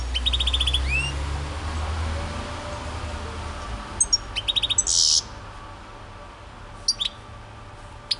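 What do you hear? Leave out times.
Caged European goldfinch singing in four short bursts of rapid, twittering notes, one of them ending in a buzzy note, the last burst being the loudest.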